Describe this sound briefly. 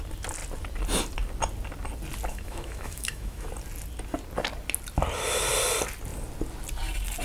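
Close-miked chewing and mouth sounds of someone eating rice and curry by hand, a run of short scattered clicks with a few louder noisy stretches.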